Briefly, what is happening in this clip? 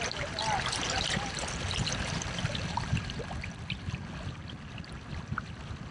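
Steady rush and splash of water from a fishing kayak's wake as it runs at top speed under an electric outboard motor.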